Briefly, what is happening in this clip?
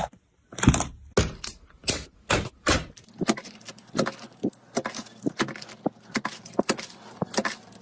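Hands squeezing and pressing slime, the trapped air going off in quick series of sharp crackling pops and clicks.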